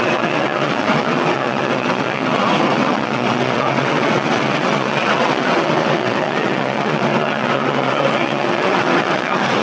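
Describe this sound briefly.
Stock car V8 engines running around an oval track, mixed with a constant babble of voices from the grandstand.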